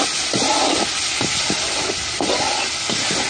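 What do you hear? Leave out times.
Spiced onion mixture sizzling in a karai, with a spatula scraping and clicking against the pan as it is stirred.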